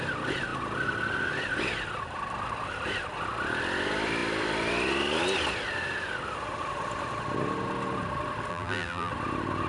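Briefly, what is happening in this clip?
Motorcycle engines on a group ride, heard from one of the bikes: revs repeatedly climbing and dropping back as the bikes pull away and change gear.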